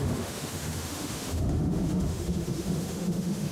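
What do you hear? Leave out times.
Heavy thunderstorm rain pouring down in a steady hiss.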